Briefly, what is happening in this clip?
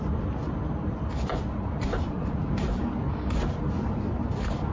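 Kitchen knife slicing an onion on a wooden cutting board.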